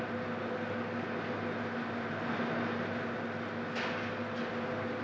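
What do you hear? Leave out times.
Oil drilling rig machinery running on the drill floor.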